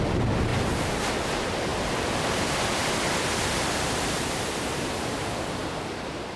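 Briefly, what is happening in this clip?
Ocean surf breaking on a rocky shore.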